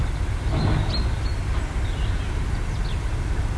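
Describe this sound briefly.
Small birds chirping now and then over a steady low rumble.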